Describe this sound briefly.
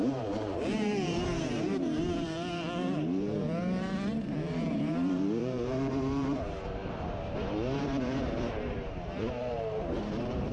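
Dirt bike engine being ridden hard. It revs up and backs off over and over, its pitch climbing and sweeping down several times as the throttle is opened and chopped for the jumps and turns.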